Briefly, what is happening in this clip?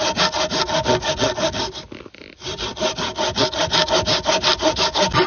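A saw cutting through wood in quick, even strokes.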